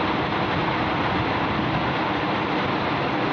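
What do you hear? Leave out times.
Steady rain falling, an even hiss with no letup.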